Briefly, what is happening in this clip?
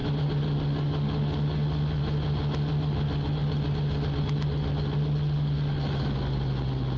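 Snowmobile engine running loud and close at trail speed.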